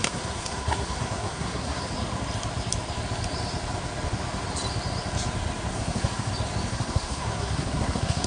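A motor engine running steadily, a low pulsing rumble that grows louder near the end, with a few scattered sharp clicks.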